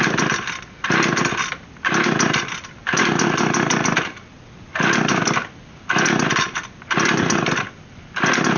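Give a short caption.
Homelite straight-shaft string trimmer's two-stroke engine pull-started from cold: about a dozen short bursts as the cord is pulled again and again.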